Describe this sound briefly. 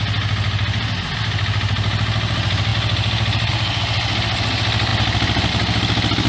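Ursus C-330M tractor's two-cylinder diesel engine running steadily as it hauls a loaded firewood trailer along a muddy forest track.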